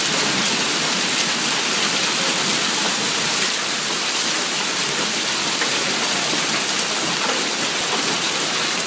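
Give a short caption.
Heavy hail falling steadily: a dense, unbroken clatter of countless small hailstones hitting the ground and plants.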